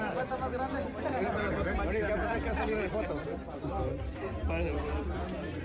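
Many people talking at once in a crowded room: overlapping chatter with no single voice standing out.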